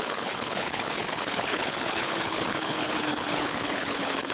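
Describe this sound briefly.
Heavy wind noise on the microphone of a 1989 Honda CB1 (CB400F) ridden at speed, with its 400 cc inline-four engine running beneath the rush.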